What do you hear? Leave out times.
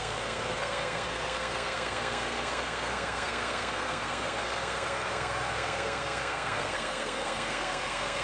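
County 1884 tractor's six-cylinder diesel engine running steadily.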